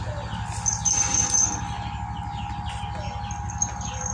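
Small birds chirping, with a few sharp high chirps about a second in, over a steady low hum.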